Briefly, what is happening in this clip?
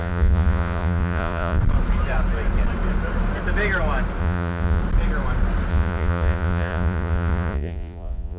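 Sportfishing boat's engines running steadily under way, with wind and the wake rushing over the microphone.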